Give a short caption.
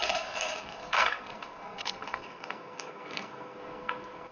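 A steady hum.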